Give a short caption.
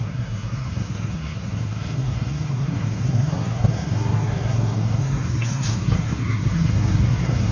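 A motor vehicle's engine running steadily, growing gradually louder.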